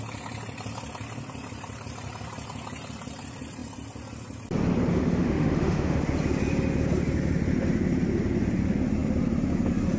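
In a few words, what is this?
diesel locomotive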